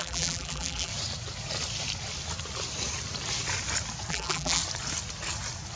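Steady low wind rumble on the microphone, with faint scattered rustles in the grass and dry leaves.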